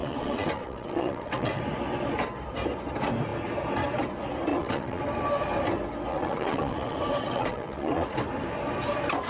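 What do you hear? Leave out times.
Drill press running, its conical cutter chamfering the bolt holes of a steel truck wheel disc, with frequent sharp metallic knocks as the plate is moved under the tool.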